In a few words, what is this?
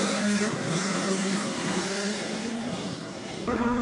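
dirt bike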